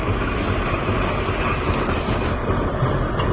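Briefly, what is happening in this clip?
Freight train wagons rolling through a rail yard: a steady rumble.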